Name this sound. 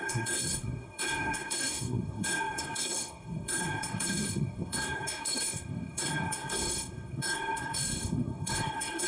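crossing bell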